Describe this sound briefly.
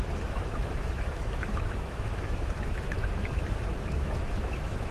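Steady running water like a stream or brook: a continuous rush with a low rumble underneath and scattered small drips and splashes.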